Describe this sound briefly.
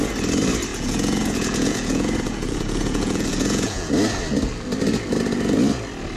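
Yamaha YZ250X two-stroke dirt bike engine under way, heard from the rider's seat, revving up and falling back again and again with the throttle and gear changes.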